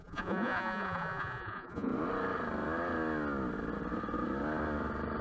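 Dirt bike engine revved sharply about half a second in, its pitch falling away afterwards. It then rises and falls again twice as the bike pulls away and rides off along the dirt trail.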